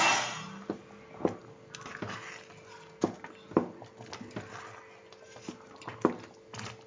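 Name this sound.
spoon stirring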